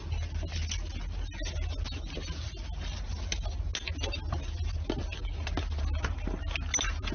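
Max Vest II seat-mount strap, webbing and metal buckle hardware, being handled and fastened around a school bus seat back: light rustling, with a sharp metallic click about three and a half seconds in and a quick double click near the end, over a steady low hum.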